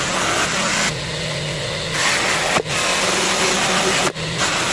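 Bench grinder motor running with a buffing wheel, steel pincers pressed against it for polishing: a steady rubbing hiss over the motor's hum, broken twice briefly about two and a half and four seconds in.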